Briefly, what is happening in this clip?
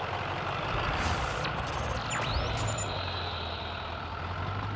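Lifted Ford pickup truck's engine running as the truck drives.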